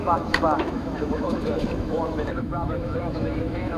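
Indistinct voices talking over a steady low hum, with a sharp click about half a second in.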